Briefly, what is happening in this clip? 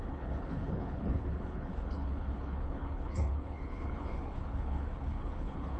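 Light rail tram running along its track, heard from inside the car.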